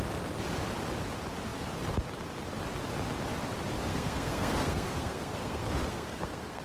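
Steady rushing background hiss, with a single sharp click about two seconds in.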